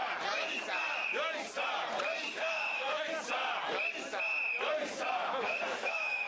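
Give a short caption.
A crowd of mikoshi bearers shouting and chanting together in a steady rhythm, loud and continuous, as they carry the shrine.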